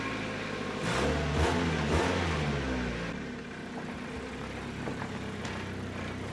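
Mazda hatchback's petrol engine running and revving as the car pulls away, the revs rising and falling about one and a half seconds in, with its exhaust now free-flowing after the broken, clogging catalytic converter core was ripped out.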